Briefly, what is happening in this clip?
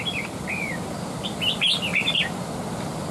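Red-whiskered bulbuls singing: a handful of short, quick whistled phrases.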